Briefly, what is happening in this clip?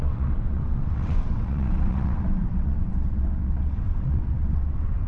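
Steady low rumble of a car's engine and tyres heard from inside the cabin as it drives along a street.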